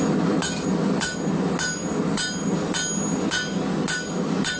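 Blacksmith's hand hammer striking a hot square steel bar on an anvil: about eight even blows, a little under two a second, each with a short metallic ring, flattening the end of the bar.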